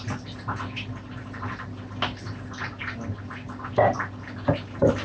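Scattered wet clicks and taps of kitchen utensil work, with a few sharper knocks about three and a half seconds in and near the end, over a low steady hum.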